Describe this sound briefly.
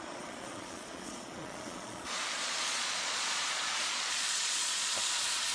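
Oxy-fuel cutting torch cutting through steel plate: a softer hiss of the preheat flame.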